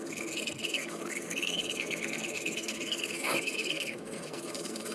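Bamboo toothbrush scrubbing teeth: a steady, rapid rasping of bristles brushed back and forth.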